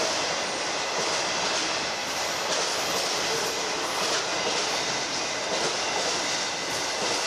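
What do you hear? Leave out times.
Freight cars of a Union Pacific manifest train rolling steadily past at a grade crossing: the continuous, loud noise of steel wheels running on the rails.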